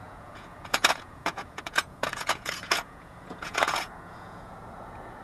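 A quick run of sharp metallic clicks and clinks, about a dozen, from about half a second in until four seconds in. They come from the parts of a brass mortise lock cylinder being handled as it is taken apart for rekeying.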